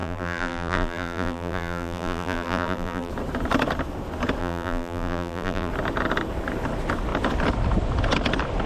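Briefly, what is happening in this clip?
Wind buffeting the camera microphone over the rumble and rattle of an electric scooter rolling over rough, wet pavement, with many small knocks from bumps in the road.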